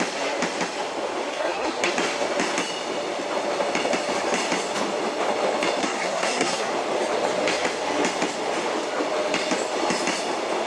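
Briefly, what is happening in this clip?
Freight train's container flatcars rolling past, wheels clicking over rail joints.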